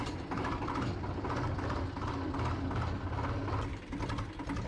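Farm tractor's diesel engine running steadily as the tractor is driven, a loud, even chugging.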